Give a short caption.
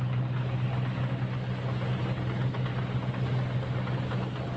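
Rice combine harvester's diesel engine running at a steady speed as the machine travels along the road: a constant low drone.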